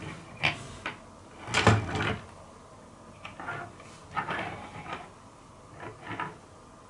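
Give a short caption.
Plastic K'nex rods and connectors tapping and scraping against a wooden tabletop as the model's legs are moved by hand: faint, irregular clicks and knocks.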